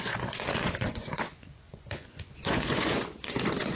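Thin plastic shopping bag crinkling and rustling as hands grab it and open it out, in irregular crackles with a short lull about halfway through.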